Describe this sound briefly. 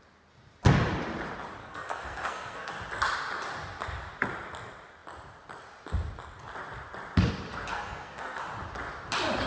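Table tennis rallies: the ball clicking off rackets and a Donic table in quick runs of hits.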